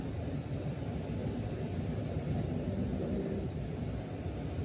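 Tugboat's diesel engines running underway: a loud, steady low rumble heard inside the wheelhouse.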